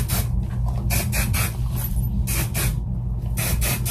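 Aerosol spray can sprayed onto lifted sections of hair in a series of short hissing bursts, several of them in quick pairs.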